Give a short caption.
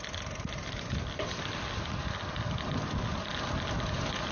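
A bicycle being ridden along a paved trail: tyre noise and rattle, with wind rumbling on the microphone.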